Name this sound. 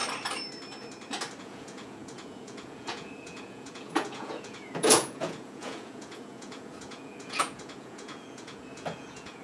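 objects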